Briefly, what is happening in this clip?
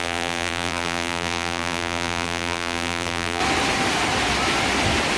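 Valley stream running over a rocky bed.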